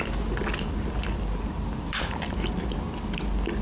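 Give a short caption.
Close-up chewing and wet mouth clicks of a person eating sushi rolls and pickled ginger.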